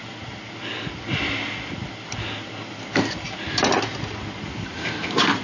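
A few sharp clicks and knocks as the space bar of a decased Olivetti Valentine typewriter is handled in its pressure-fit mounts: one about halfway through, a quick cluster just after, and the loudest near the end.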